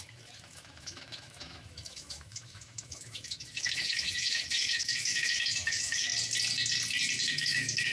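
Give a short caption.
Hot cooking oil in a wok sizzling and crackling around fried tofu martabak as they are lifted out and drained in a wire strainer.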